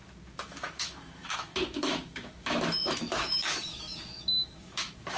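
Stainless steel Instant Pot lid being set onto the pot and twisted shut: a string of metal clatters and clicks, the sharpest about three seconds in.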